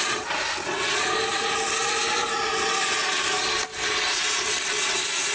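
Cutting torch running with a steady hiss as it cuts a slit through a worn tractor rear axle bearing inside its cast iron housing, with faint steady tones under it. Two sharp clicks, about three and a half seconds in and near the end.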